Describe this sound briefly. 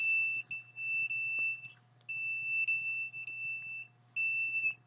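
Handheld RF detector sounding a continuous high-pitched alarm tone with faint regular ticks, the sign of a strong signal reading.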